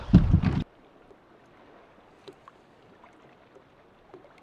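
Loud commotion on a fishing boat, excited voices and noise, cuts off abruptly under a second in. A faint, quiet hush with a few soft ticks follows.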